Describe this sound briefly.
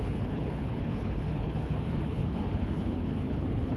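Steady wind rumble on the microphone and water rushing past the hull of a small motorboat underway, over the drone of its engine.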